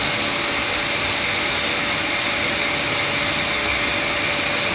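Steady machine hum and hiss with a thin, constant whine, from the VFD-driven welding manipulator turning the pipe at a slow, even speed.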